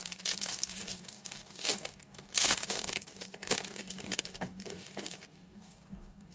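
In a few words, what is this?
pack wrapper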